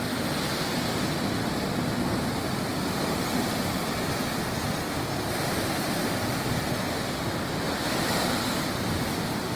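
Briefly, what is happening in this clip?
Rough sea surf surging and breaking on a rocky shore.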